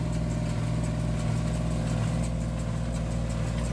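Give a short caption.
New Holland tractor's diesel engine pulling a plough.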